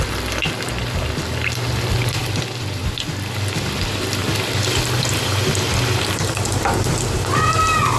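Spring rolls deep-frying in hot oil, a steady sizzle with small crackles as fresh rolls are added, over a low steady hum. A short tone that rises and falls comes about seven and a half seconds in.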